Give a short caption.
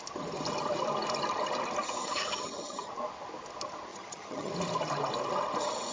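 Scuba diver breathing underwater through a regulator.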